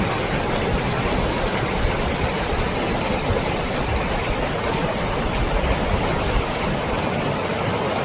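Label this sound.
stream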